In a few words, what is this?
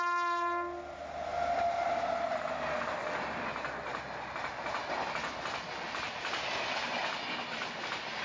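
passenger train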